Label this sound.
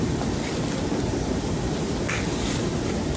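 plastic bag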